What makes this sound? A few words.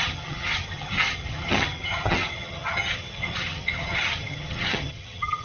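food mixing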